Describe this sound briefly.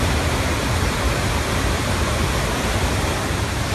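Whitewater of a fast mountain river rushing over boulders and churning through a narrow rock gorge: a loud, steady rush with a deep rumble underneath.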